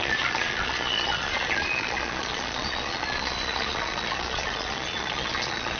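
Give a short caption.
Small forest stream babbling and gurgling steadily.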